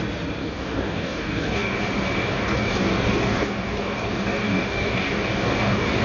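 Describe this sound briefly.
Steady kitchen hum and hiss around a pot of dark broth boiling on a gas burner.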